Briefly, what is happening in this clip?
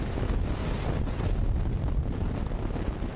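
Wind buffeting the microphone over the steady rumble and rattle of an unpowered billy kart's wheels rolling over a dirt road.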